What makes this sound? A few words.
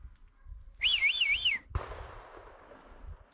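whistle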